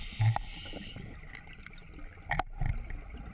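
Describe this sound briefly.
Open-circuit scuba breathing heard underwater.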